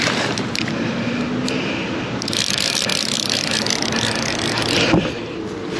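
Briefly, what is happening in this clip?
Fly reel clicking in scattered bursts as a hooked peacock bass is played, over steady background noise.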